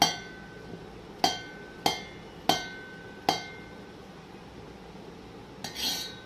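A knife striking a dish five times at irregular intervals as a banana is cut into pieces, each strike a sharp clink with a brief ring. About five and a half seconds in comes a short scraping clatter.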